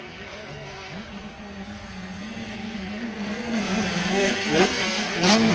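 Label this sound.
dirt bike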